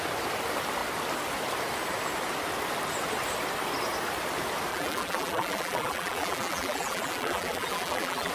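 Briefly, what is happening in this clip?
Thin stream of liquid trickling steadily into a glass beaker of strawberry extract, during the precipitation step of a strawberry DNA extraction.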